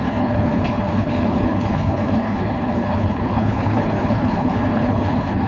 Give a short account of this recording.
Ackerstraße - TU Berlin quadrangle ambience. Former AEG building. [I used an MD recorder with binaural microphones Soundman OKM II AVPOP A3]